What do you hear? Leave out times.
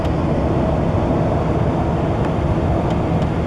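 Steady road and engine noise of a moving car, heard from inside the cabin, with a few faint clicks.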